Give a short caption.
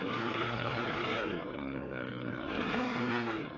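An aircraft engine running, its pitch wavering up and down.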